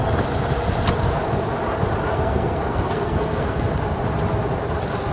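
Wind rushing over the microphone, with tyre and road noise, from an e-bike riding at close to 30 mph, and a faint steady whine underneath.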